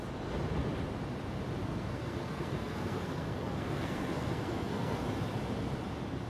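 Steady outdoor background rush with no distinct events, swelling slightly about half a second in and easing near the end.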